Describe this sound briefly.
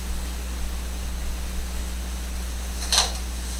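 A steady low hum and hiss, with a few faint clicks and light rustles of handling.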